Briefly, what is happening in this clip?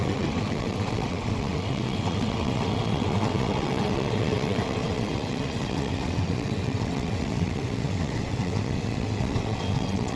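Indian Railways passenger coaches rolling past.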